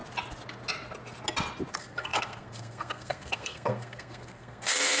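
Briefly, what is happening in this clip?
Hand tools clinking and knocking as sockets and an extension are fitted and worked on a bolt.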